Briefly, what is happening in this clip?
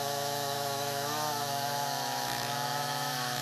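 Two big two-stroke chainsaws, a Stihl 090G and a McCulloch 797G, running together at full throttle while cutting through a large log.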